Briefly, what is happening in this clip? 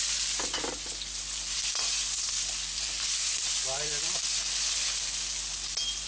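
Onion and chilli sizzling in hot oil in a frying pan, with stirring.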